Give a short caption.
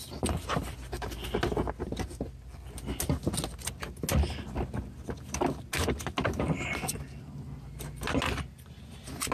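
Hard plastic interior trim panel of a Honda Civic's center console being pried and pulled loose by hand: an irregular string of sharp clicks, knocks and rattles as its clips pop and the panel shifts.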